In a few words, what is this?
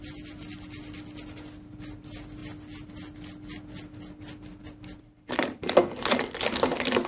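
brush scrubbing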